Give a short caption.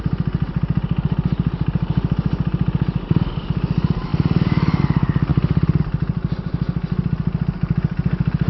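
KTM Duke 390's single-cylinder engine running under way.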